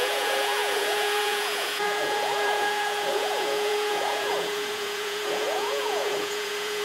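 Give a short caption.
CNC router engraving a logo into an oak board with a 45-degree V-bit: the Kress router spindle runs with a steady high whine, while the axis motors give warbling tones that rise and fall in pitch as the bit traces the design.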